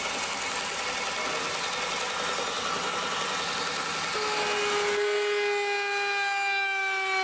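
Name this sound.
power tools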